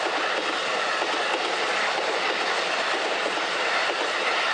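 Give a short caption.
Shin-Keisei 8900 series electric train passing close by.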